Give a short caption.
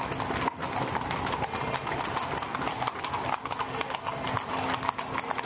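Hooves of carriage horses clip-clopping on stone paving as pairs of horses pull carriages close past, many overlapping strikes in a quick, uneven patter.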